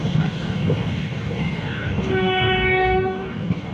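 Indian Railways passenger coaches rolling past with a steady low rumble and scattered wheel clicks. About two seconds in, a train horn sounds one steady note for about a second and a half.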